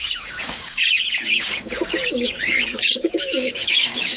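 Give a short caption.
A flock of caged budgerigars chirping and warbling without pause.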